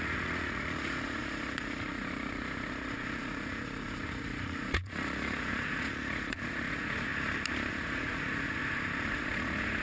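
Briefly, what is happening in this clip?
Steady rushing riding noise from a helmet-mounted action camera on a vehicle moving fast along a snowy trail, with a few sharp knocks from bumps.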